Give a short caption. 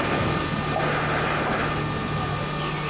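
Steam locomotive simmering at rest.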